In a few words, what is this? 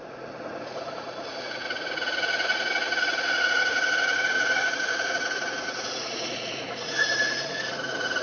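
bandsaw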